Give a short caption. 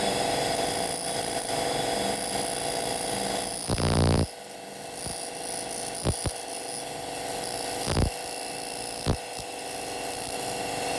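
Handheld fiber laser cleaner working a metal plate.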